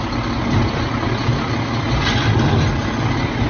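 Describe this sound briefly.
Garbage truck diesel engines running and revving up in bursts as the hydraulic arms lift and dump curbside carts, with a few sharp clunks and hisses.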